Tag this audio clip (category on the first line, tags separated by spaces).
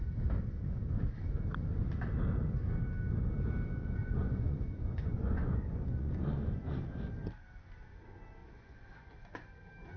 Sound effects > Natural elements and explosions
sounds whitenoise